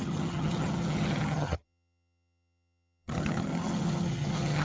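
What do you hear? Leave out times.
Dirt bike engine revving up and down as it rides the track, loud and harsh, with rough clattering noise over it; the sound cuts out to dead silence several times.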